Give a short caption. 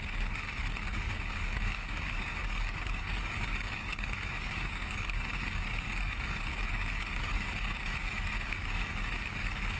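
Steady wind rush and low rumble of tyre and road noise from a car driving at cruising speed, picked up by a camera mounted on the outside of the car beside the side mirror.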